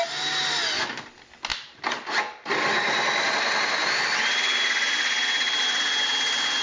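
Power drill boring into a hard plastic flood tray. A small bit whines through for about a second and a half, slowing in pitch near the end. After a short pause, a hole saw cuts steadily through the plastic with a high whine for about five seconds.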